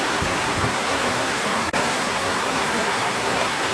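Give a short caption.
Mountain valley stream rushing over rocks: a steady, dense rush of flowing water.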